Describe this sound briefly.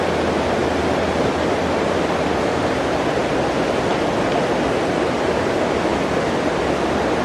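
Steady rush of flowing river water, an even noise with no breaks or distinct events.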